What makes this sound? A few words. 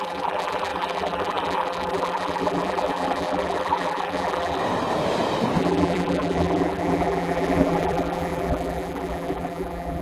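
diesel train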